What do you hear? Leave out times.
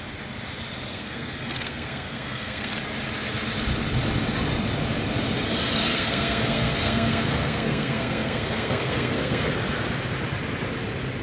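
A freight train passing.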